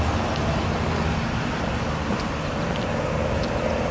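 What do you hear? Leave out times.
Outdoor ambience: a steady low rumble of distant vehicles.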